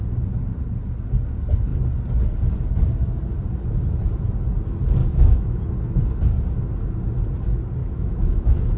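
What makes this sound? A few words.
car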